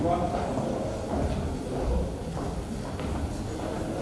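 Several people walking across a wooden stage floor, their shoes knocking on the boards in irregular steps, with faint murmured voices.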